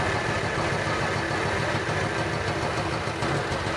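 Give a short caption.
Diesel engines of heavy construction machinery, a concrete mixer truck close by among them, running with a steady rapid clatter.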